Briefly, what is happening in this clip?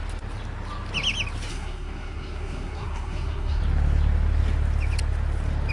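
Duckling peeping.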